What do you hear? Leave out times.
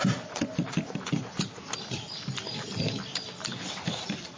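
Close-up eating sounds: wet chewing and lip-smacking from a mouthful of rice eaten by hand, with irregular soft clicks as fingers mix rice on a plate.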